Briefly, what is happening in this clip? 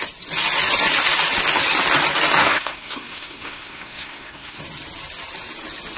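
Wet, freshly washed pirandai (adamant creeper) stems frying in hot sesame oil in a kadai.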